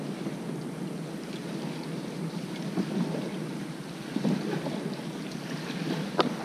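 Wind noise on the microphone over water sloshing against a fishing kayak's hull, with a few light knocks in the second half.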